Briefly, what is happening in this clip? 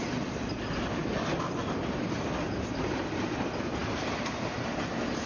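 Double-stack container train's well cars rolling past close by: a steady rumble and clatter of steel wheels on the rails.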